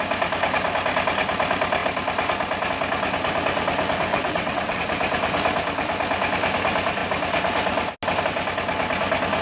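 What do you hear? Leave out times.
Single-cylinder diesel engine of a two-wheel tractor running steadily, driving a rice huller that is milling paddy.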